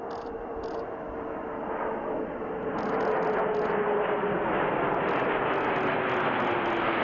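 Formation of F-15 fighter jets flying overhead: twin-engine jet noise that grows louder about two and a half seconds in and then holds, with a steady whine that slowly drops in pitch as they pass.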